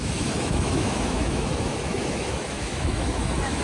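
Small waves breaking and washing up a sandy beach in a steady surf noise, with wind buffeting the microphone.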